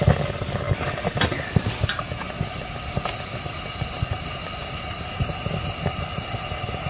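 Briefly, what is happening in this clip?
Camping lantern burning with a faint, steady hiss, broken by a few sharp clicks and pops.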